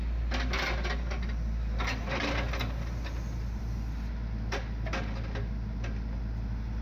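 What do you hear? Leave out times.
Hydraulic excavator with a log grapple running steadily, with repeated knocks and clatters as logs are gripped, swung and set down on a truck bed.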